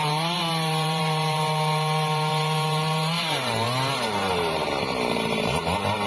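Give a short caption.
Petrol chainsaw ripping lengthwise down a log, running hard under load with its engine pitch dipping briefly each time the bar is pushed into the cut.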